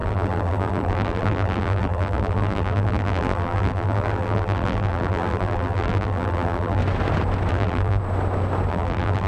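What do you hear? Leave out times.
Onboard audio from a HobbyKing SkyEye electric pusher FPV plane in flight: wind rushing over the airframe and microphone, over a steady low drone from its motor and propeller.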